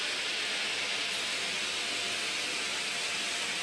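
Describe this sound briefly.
CNC bridge saw's large circular blade running and cutting through a slab.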